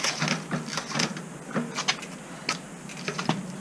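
RockShox Recon RL Solo Air suspension fork pumped by hand and let spring back, giving a string of irregular knocks and clicks as it tops out. This is typical of a blown-off top-out bumper.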